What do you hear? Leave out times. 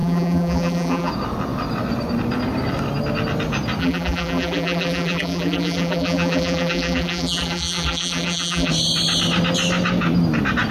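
Great blue heron chicks begging at the nest: a rapid, continuous clicking chatter.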